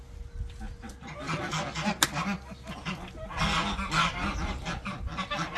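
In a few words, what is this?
poultry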